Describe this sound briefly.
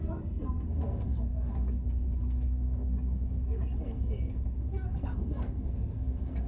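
Alexander Dennis Enviro500 MMC double-decker bus heard from inside, its engine and transmission pulling under load.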